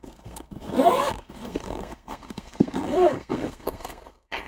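Zipper of a Magma CTRL semi-rigid carry case being pulled open around its edge in two main pulls, about a second in and about three seconds in, the rasp rising and falling in pitch with the pull.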